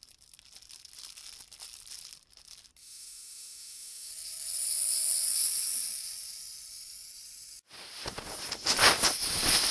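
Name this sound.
noise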